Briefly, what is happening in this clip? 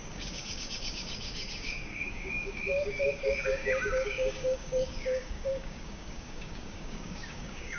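Several birds calling over a steady outdoor hiss.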